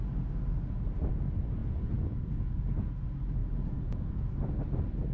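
Steady low rumble of wind buffeting the microphone on a docked ferry's deck, over the hum of the ship's machinery, with a sharp click about four seconds in.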